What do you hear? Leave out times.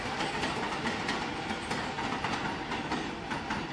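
New York City Subway R142A train accelerating past.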